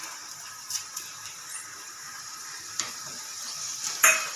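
Carrots sizzling gently in a kadhai as frozen peas are tipped in and stirred with a wooden spatula, with a few light knocks and one sharp clack against the pan near the end.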